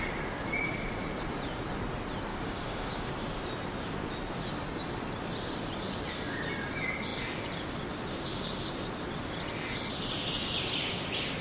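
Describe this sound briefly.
Outdoor nature ambience.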